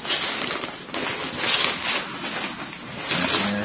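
Thick canvas bag being handled, its stiff fabric rustling and scuffing in uneven bursts as it is opened out and spread on a counter.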